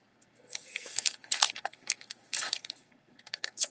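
Clear plastic bag crinkling and rustling in irregular bursts as a jersey sealed inside it is handled and lifted out of its box.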